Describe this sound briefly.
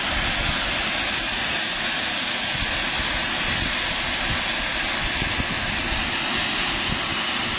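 Sentinel steam waggon boiler being blown down: a loud, steady hiss of steam and water blasting out of the blowdown valve at the base of the boiler under pressure.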